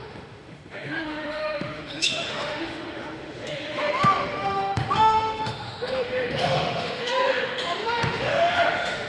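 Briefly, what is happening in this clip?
Live basketball game sound in a large gym: a ball bouncing on the hardwood court with sharp knocks, amid voices and shouts echoing through the hall.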